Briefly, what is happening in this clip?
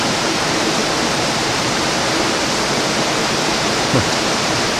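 Steady rush of river water, an even hiss with no birdsong in it.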